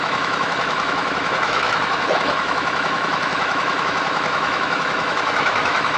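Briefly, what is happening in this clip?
Massey Ferguson MF20C loader tractor's engine running steadily as the loader works dirt.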